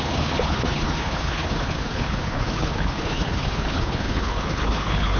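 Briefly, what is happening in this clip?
Traffic on a wet city street in the rain: a steady low rumble under an even hiss.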